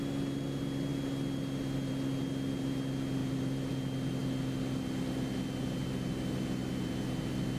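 Beechcraft Bonanza's six-cylinder piston engine and propeller droning steadily inside the cabin, set to about 2500 RPM. A faint, steady high-pitched whine sits above the drone.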